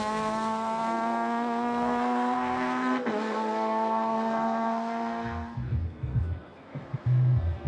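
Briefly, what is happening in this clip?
Honda Civic race car's four-cylinder engine pulling hard at high revs. Its pitch climbs steadily and drops sharply at each gear change, several times over.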